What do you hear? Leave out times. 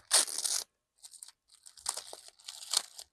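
Scissors cutting and tearing through the plastic tape and plastic wrapping of a parcel, with crinkling and rustling in irregular bursts.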